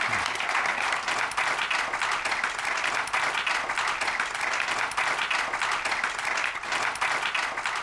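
Audience applause: many people clapping steadily.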